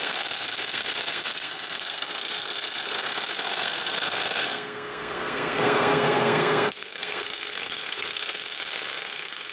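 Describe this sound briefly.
MIG welder arc crackling and hissing as steel filler plates are welded to a propeller shaft tube, in long runs.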